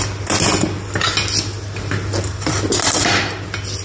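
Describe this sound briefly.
Handle-less stock knife, its hooked end pivoting in an eyebolt on an anvil, chopping down through dry wood in about a dozen separate strokes, some in quick pairs, each a sharp knock with a clatter of metal.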